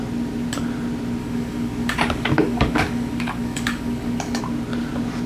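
Computer keyboard key presses: a quick flurry of clacks about one and a half to two and a half seconds in, a few single presses after it, and a harder double press near the end.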